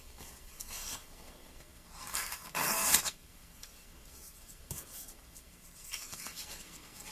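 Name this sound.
knife cutting paper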